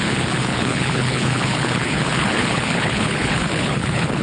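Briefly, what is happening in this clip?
MikroKopter quadcopter's electric motors and propellers running steadily in flight, heard from its own onboard GoPro: a steady low hum over a rush of air.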